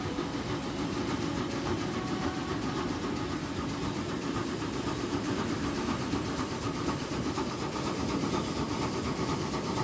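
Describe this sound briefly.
Small 1910 Krauss narrow-gauge steam locomotive pulling a freight train away, its steam exhaust chuffing with a hiss of steam from the cylinders.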